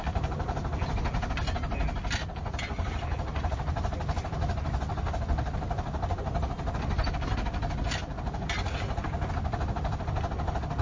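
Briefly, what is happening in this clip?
Steady running noise in the cab of Northern Chief, a 15-inch-gauge steam Pacific, travelling at speed, with a few sharp clanks scattered through.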